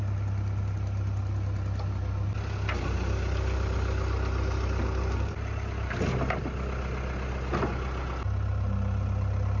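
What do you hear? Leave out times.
Diesel engine of a JCB 3DX backhoe loader running steadily.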